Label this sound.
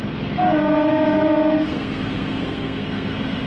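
train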